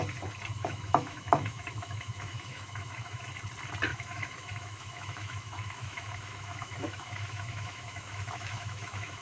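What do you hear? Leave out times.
Chicken stewing in spiced broth in a wok, bubbling at a steady simmer with a low hum underneath.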